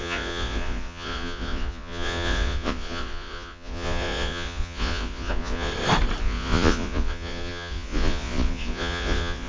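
A mountain biker breathing hard in quick, even breaths while riding, over the rattle of the bike on rough trail and wind rumble on the microphone, with a few sharp knocks from the bike hitting rocks or roots, the loudest about five and a half and six and a half seconds in.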